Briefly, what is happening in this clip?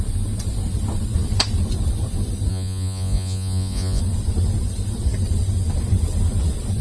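Split firewood burning: a steady low rumble of flames with sharp crackling pops scattered through.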